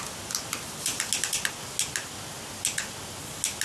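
A string of faint, sharp, irregular clicks over near silence, bunched most densely about a second in, like typing on a keyboard.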